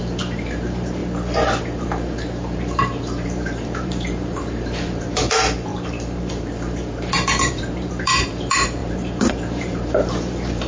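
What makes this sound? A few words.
cookware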